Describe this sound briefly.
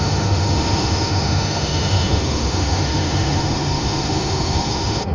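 Crankshaft grinding machine running: a steady mechanical hum with a high hiss from the large grinding wheel spinning under a stream of coolant.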